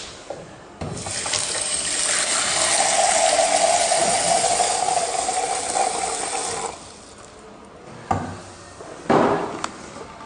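Water from a laboratory tap running into a glass beaker over sodium hydroxide pellets for about six seconds, then cut off: the caustic soda is being dissolved in water for soap making. Then two sharp knocks as the glass beaker is set down on the bench, the second the loudest.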